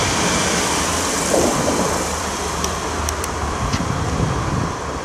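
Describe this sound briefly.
Siemens Desiro electric multiple unit running past as it pulls out of the station.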